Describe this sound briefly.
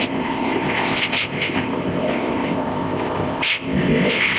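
Heavy forging-shop machinery running steadily.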